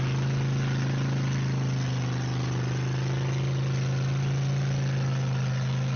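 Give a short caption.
Chevrolet pickup's engine running hard at steady high revs in deep mud.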